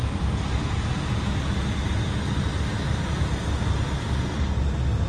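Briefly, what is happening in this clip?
Steady cabin drone of a small aircraft in flight, heard from inside the cockpit: engine and airflow noise, heaviest in the low rumble.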